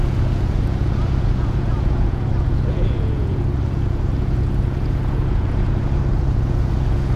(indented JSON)
{
  "title": "Bali, New Taipei City - On the beach",
  "date": "2012-07-01 17:14:00",
  "latitude": "25.16",
  "longitude": "121.43",
  "timezone": "Asia/Taipei"
}